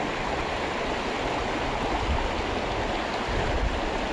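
Steady rush of a shallow stream riffle flowing over gravel, with a couple of brief low buffets of wind on the microphone, one partway through and one near the end.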